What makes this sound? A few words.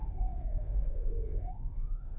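siren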